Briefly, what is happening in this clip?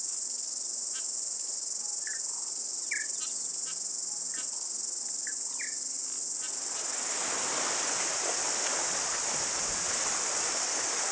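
Dense, steady insect chorus, high-pitched and shrill, with a few faint bird chirps.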